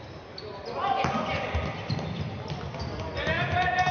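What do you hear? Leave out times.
Indoor futsal play in a large reverberant sports hall: the ball being kicked and bouncing on the hard court floor in repeated sharp thuds, with people shouting and calling almost continuously.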